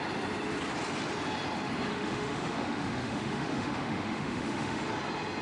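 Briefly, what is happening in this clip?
Freight train cars rolling past steadily, their wheels clicking over rail joints with a faint steady squeal of the wheels on the rails.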